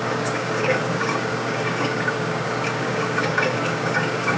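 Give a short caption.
A thin stream of tap water running from a faucet into a bathroom basin, with small irregular ticks and splatters as a cat laps at the stream.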